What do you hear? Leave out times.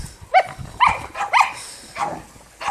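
Small dog barking.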